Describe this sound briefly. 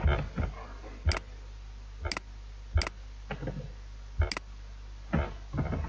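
Computer keyboard and mouse clicking. A run of keystrokes comes first.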